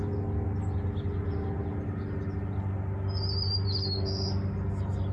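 A small bird's short chirping trill about three seconds in, over a steady low hum.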